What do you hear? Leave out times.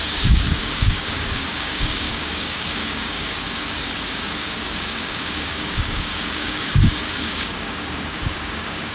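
Gravity-feed airbrush spraying paint.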